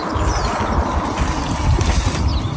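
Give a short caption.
Outdoor ambience: a steady low wind rumble on the microphone.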